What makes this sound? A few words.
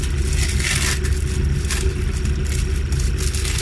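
plastic wrapper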